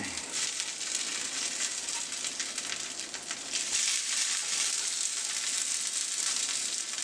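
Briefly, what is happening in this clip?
Hash brown patties sizzling in hot oil in a nonstick frying pan, a steady hiss full of small crackles, while they are turned with a slotted spatula.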